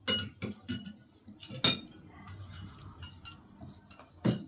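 Metal spoons clinking against ceramic plates and bowls during a meal: a handful of sharp clinks, the loudest about two seconds in and another near the end.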